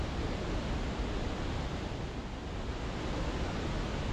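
Athirappilly waterfall in monsoon flood: a loud, steady roar of falling water.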